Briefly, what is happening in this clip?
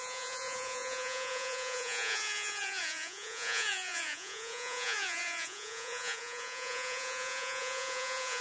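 Hand-held rotary tool running at high speed, grinding and shaping a coconut shell. Its whine sags in pitch each time the bit bites into the shell and climbs back when the load comes off, with grinding rasp throughout.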